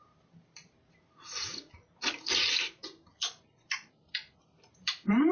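Mouth sounds of eating a raw oyster from the half shell: a wet slurp and scattered wet clicks of chewing. Near the end comes a short hummed 'mmm' that rises and then falls in pitch.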